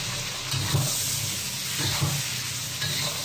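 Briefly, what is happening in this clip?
Fish pieces and chopped chilies sizzling in hot oil in an iron wok over high heat.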